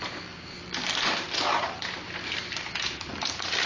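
Metal hardware for an LCD console drawer being taken out and handled, giving irregular clicks and clatters, loudest about a second in and near the end.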